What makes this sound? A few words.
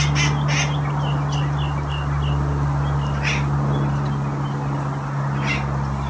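parakeet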